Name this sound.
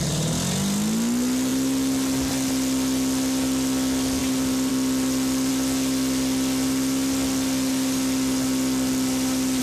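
model aircraft engine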